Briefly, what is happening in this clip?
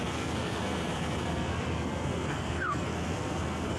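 Steady rushing noise of a fast-flowing river, running evenly throughout.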